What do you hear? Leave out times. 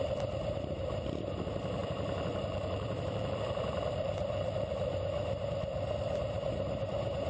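2012 Harley-Davidson Fat Boy Lo's V-twin engine running steadily at low riding speed, with the engines of the surrounding motorcycles mixed in.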